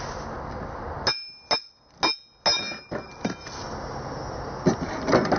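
Four sharp blows on a torch-cut steel plate, each ringing like struck steel, knocking the cut-out centre piece free. A few lighter metal knocks and clanks follow near the end, over a steady hiss.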